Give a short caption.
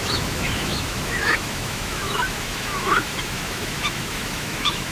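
Birds calling around a pond: many short, scattered chirps and calls, some sliding in pitch, over a steady low background rumble.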